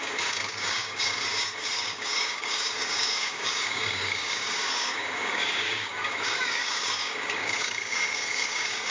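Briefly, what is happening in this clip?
Wood lathe running while a hand-held turning chisel scrapes and cuts the spinning wooden charpai leg: a continuous rasping with a steady high whine.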